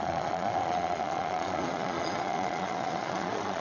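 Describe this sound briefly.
Radio-controlled construction models running: a steady engine-like drone with a constant mid-pitched whine over it.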